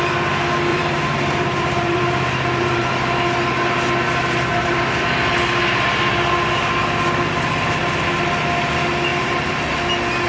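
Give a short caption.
Tank cars of a BNSF oil train rolling slowly past up the grade: a steady rumble of steel wheels on rail.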